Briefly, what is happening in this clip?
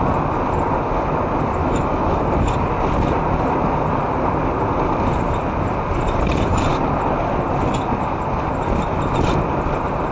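Steady road and engine noise heard from inside a car cruising on a motorway.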